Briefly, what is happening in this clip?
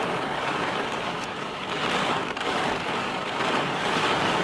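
Heavy rain drumming on a car's roof and windscreen, heard from inside the car: a dense, steady downpour that swells and eases in waves.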